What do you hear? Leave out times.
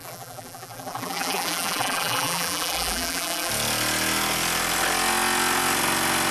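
Jensen 5 toy steam engine running slowly with a faint, regular mechanical ticking.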